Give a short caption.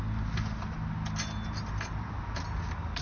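A motor running steadily with a low hum, with a few sharp clicks through it, some of them ringing briefly like metal.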